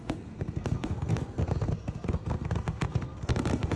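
Aerial fireworks shells bursting over a lake, the bangs coming faster and faster until they run together into a rapid, near-continuous barrage near the end.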